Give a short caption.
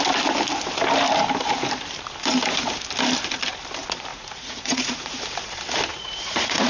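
Wood being struck and cracked again and again.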